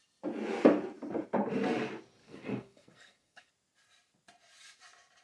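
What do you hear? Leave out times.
Solid-wood drawers of bandsaw boxes sliding out and back in, wood rubbing on wood in repeated scraping strokes with short pauses, and a few light knocks as drawers and box parts meet.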